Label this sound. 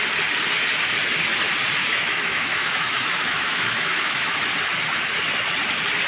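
ambient noise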